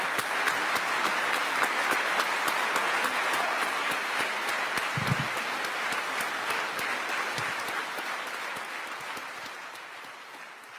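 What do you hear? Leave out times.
An audience applauding steadily.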